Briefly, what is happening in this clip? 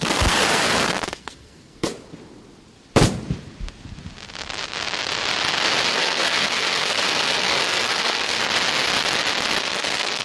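Aerial firework shells bursting.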